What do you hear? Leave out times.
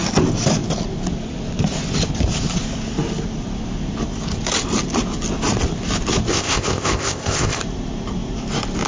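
Cardboard shipping box being cut open and handled: irregular scrapes, crackles and sharp knocks of cardboard and packaging, over a steady low hum.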